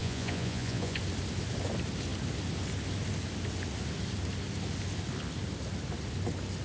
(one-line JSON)
{"title": "새만금 Saemangeum former tidal reedland", "date": "2022-05-01 12:00:00", "description": "새만금_Saemangeum former tidal reedland...this area is now behind the Saemangeum sea-wall and as such has undergone rapid ecological transformation...adjacent former reedland is now in agricultural use...the whole area is under development and transformation", "latitude": "35.80", "longitude": "126.66", "timezone": "Asia/Seoul"}